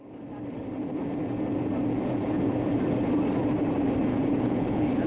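Steady cabin noise of a Boeing 757 airliner in flight, heard from a window seat beside the wing and engine: jet engine and airflow noise with a constant low drone. It fades in over the first second or two, then holds level.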